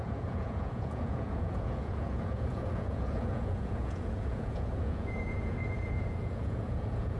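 Steady low rumble of a long station escalator running, heard while riding up it. A faint thin high tone sounds briefly twice in the second half.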